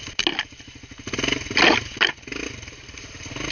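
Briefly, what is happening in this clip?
Small off-road vehicle engine revving up and down over and over as it rides a rough dirt trail.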